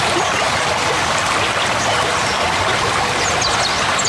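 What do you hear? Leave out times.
Shallow mountain stream rushing and splashing over and between boulders in small cascades, a steady, unbroken rush of water.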